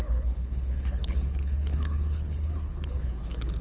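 Cats crunching dry kibble: a few sharp crunches about a second in, at two seconds and a cluster near the end, over a steady low rumble and faint distant voices.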